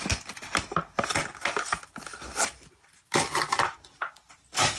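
Stiff clear plastic blister pack being pried open by hand: a run of sharp plastic clicks and crackles, then after a short pause a few longer crinkling rustles as the card is worked out.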